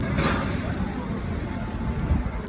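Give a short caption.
Steady low rumble of buses and road traffic.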